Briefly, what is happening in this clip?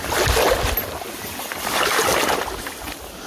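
A person wading through deep, weedy water: two soft swishing swells of water and grass against legs.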